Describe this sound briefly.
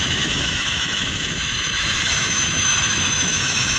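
A Pilatus PC-12/45's single Pratt & Whitney PT6A turboprop at takeoff power during the takeoff roll, liftoff and climb-out: a steady propeller drone with a turbine whine.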